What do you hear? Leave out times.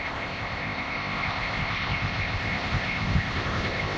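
Boeing 747's four jet engines at takeoff thrust as the airliner rolls down the runway.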